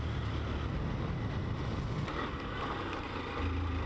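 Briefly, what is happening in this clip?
Motorcycle engine running steadily beneath the rider as he rides.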